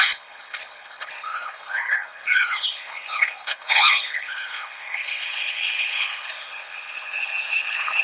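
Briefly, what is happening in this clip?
Birds calling.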